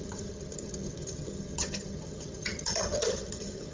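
Light clicks and taps of kitchen items being handled beside the stove, a few scattered and then a quick cluster in the second half, over a faint steady background hum.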